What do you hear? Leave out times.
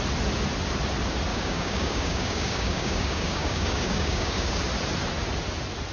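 Waterfall rushing.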